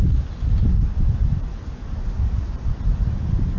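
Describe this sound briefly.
Wind buffeting the microphone.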